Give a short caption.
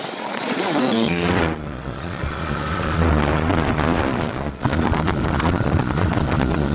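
Motorcycle engine running under way at road speed.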